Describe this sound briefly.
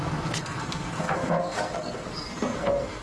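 Brunswick A-2 bowling pinsetter running: a steady mechanical hum with several metallic clanks and a few short squeals from its moving parts.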